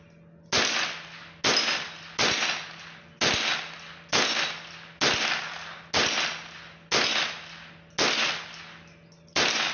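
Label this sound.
rifle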